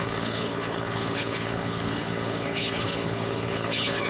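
Portable electric air compressor running with a steady hum, supplying a pneumatic stapler. Birds chirp over it, and there is a sharp click at the very start.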